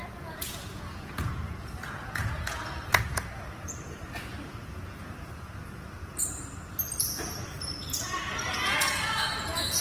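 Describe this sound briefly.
Basketball bounced several times on a hardwood gym floor, sharp knocks ringing in a large hall, over a steady murmur of spectators.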